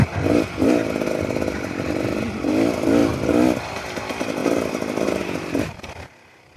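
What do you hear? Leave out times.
Beta Xtrainer 300 two-stroke single-cylinder dirt bike engine being ridden, revs rising and falling constantly with the throttle.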